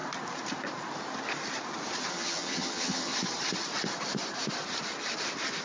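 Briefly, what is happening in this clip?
Hot boiled hemp, tares and maize tipped from a cooking pan into a plastic bowl: faint scattered knocks and a soft hiss.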